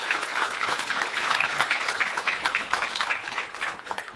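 Audience applauding, dense clapping that thins out and dies away near the end.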